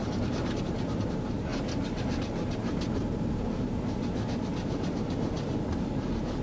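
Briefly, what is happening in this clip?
Fingertips rubbed hard and fast against the metal cage of a patrol car's rear seat, making rapid scratching in long runs.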